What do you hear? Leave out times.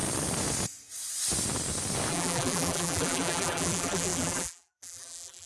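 Hawkins pressure cooker whistling on a high gas flame: steam blasts out from under the weight valve in long, loud hissing jets. Several whistles follow one after another, broken by sudden cuts. This is the cooker at full pressure, counting whistles while the dal cooks.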